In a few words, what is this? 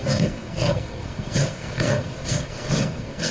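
pencil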